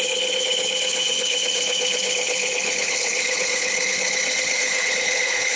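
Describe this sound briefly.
McNaughton Center Saver curved coring blade cutting a kerf into a spinning wooden bowl blank on a lathe.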